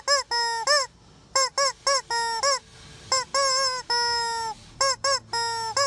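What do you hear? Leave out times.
Yellow rubber screaming-chicken squeeze toy being squeezed over and over, giving a fast, irregular run of short, loud honking squawks that rise and fall in pitch, with a few longer drawn-out ones mixed in.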